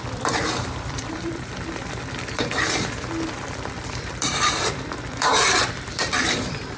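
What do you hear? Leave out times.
Shrimp in red sauce simmering and sizzling faintly in a wok.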